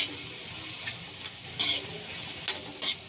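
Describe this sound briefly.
Metal spatula scraping and clacking against a metal wok as sliced beef offal is stir-fried, over a steady sizzle of hot oil. The strokes come at an uneven pace.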